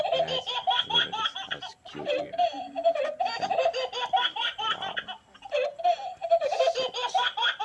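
High-pitched, giggling laughter in quick pulsing runs, pausing briefly about one and a half seconds in and again around five seconds in.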